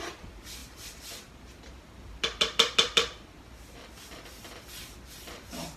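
A paintbrush knocked against the paint cup, a quick run of about six light taps about halfway through, with faint strokes of the brush on the wall before it.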